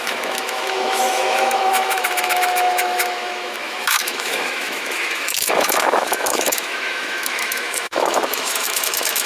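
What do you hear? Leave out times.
Hand tools on a car battery's fittings: a ratchet wrench clicking on the terminal clamp and hold-down bolt, with sharp metallic clinks and clanks as the steel hold-down bracket is set in place. A fast run of ratchet clicks comes in the later part.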